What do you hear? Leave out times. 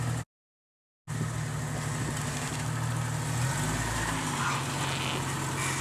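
Jeep Wrangler engine running at low speed while the Jeep crawls over boulders.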